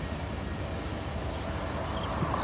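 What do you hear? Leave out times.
Union Pacific diesel freight locomotives approaching with a steady low engine rumble.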